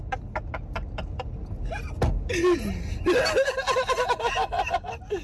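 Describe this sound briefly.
A man and a woman laughing hard together inside a moving car.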